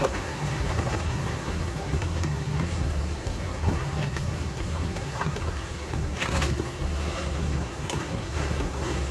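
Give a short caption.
A small water pump running with a steady low hum, water pouring and trickling through the prospecting equipment.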